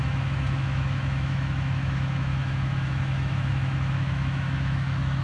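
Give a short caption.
Truck-mounted crane's engine running steadily with a low drone while it lifts a precast concrete foundation panel.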